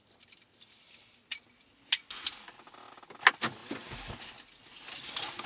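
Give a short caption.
Handling noises in a car.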